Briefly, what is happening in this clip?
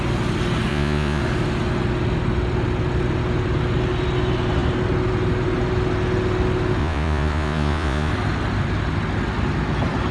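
Steady drone of engine, tyre and wind noise heard inside the cabin of a Mahindra XUV500 cruising along a highway, with a constant low hum underneath.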